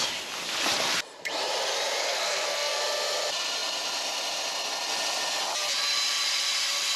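Small electric air pump running steadily as it inflates an air mattress, with a brief break about a second in before it runs on evenly.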